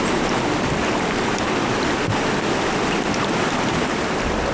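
Steady rushing of a shallow river running over rocks, with a single short knock a little over two seconds in.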